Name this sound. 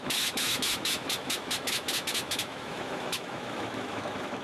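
aircraft engine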